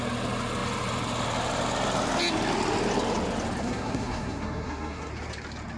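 Diesel farm tractor pulling a trailer, driving past close by. The engine runs steadily, growing louder until about halfway through and then slowly fading.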